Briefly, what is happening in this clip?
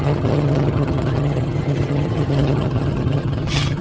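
Motorcycle engine running under way, with steady road and wind noise.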